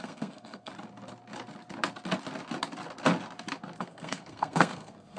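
Clear plastic blister pack crackling and clicking as it is handled and sealing tape is picked and peeled off its edges: irregular sharp clicks, the loudest about three and four and a half seconds in.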